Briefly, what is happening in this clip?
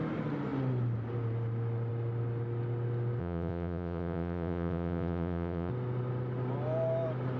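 Suzuki Escudo engine heard from inside the cabin, pulling hard under acceleration in third gear, its note climbing slowly.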